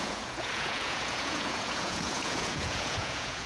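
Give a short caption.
Small sea waves washing in and out over a stony, pebbly shore.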